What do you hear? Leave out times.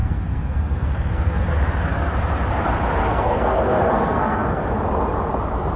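Diesel locomotive hauling a double-stack container freight train, its engine rumbling steadily as it approaches.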